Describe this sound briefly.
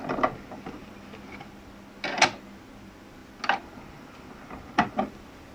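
Sony CDP-470 CD player's disc tray being opened, loaded with a CD and closed: four short clusters of soft mechanical clicks and clunks.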